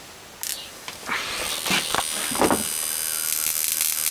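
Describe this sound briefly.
A few clicks and knocks of clips and wires being handled.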